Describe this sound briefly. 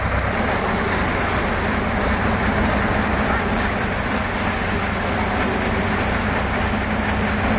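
Diesel tractor engine running steadily, powering a paddy threshing machine.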